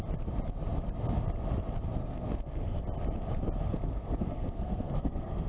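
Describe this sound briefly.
Motorcycle riding at a steady cruising pace: a steady engine drone mixed with heavy wind rush on the bike-mounted microphone, with no marked revving or gear changes.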